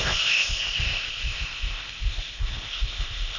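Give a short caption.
Skis sliding over snow, with several short scrapes at irregular intervals as the edges bite in turns, over a steady rumble of wind buffeting the head-mounted camera's microphone.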